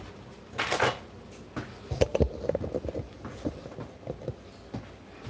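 Kitchen handling noises: scattered light knocks and clatter, with a brief scrape about half a second in and a couple of heavier thumps about two seconds in.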